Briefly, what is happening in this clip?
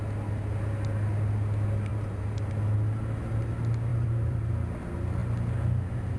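MV Loch Alainn's diesel engines running steadily, a loud low drone heard from the ferry's deck.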